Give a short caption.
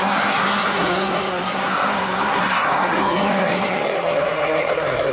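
Mercedes C-Class AMG saloon driven hard on a race track, its engine note steady as it comes through the corner.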